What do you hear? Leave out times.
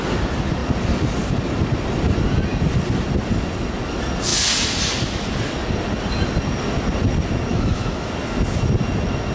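Empty coal hopper cars rolling by with a steady grinding rumble and thin, steady wheel squeal, broken by two short bursts of high hiss.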